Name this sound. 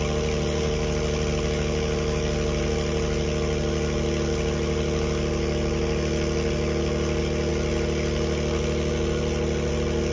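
car exhaust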